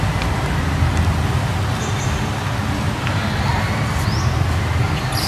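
Low rumble of wind and handling noise on the microphone, with a few faint, short high-pitched chirps.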